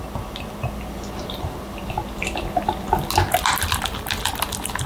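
A whisk beating egg yolks and vanilla extract in a glass bowl. A few light taps at first, then quick, wet clicking and sloshing from about two and a half seconds in as the whisking speeds up.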